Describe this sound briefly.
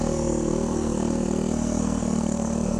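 2001 Yamaha YZ426F's four-stroke single-cylinder engine running steadily at idle after being kick-started.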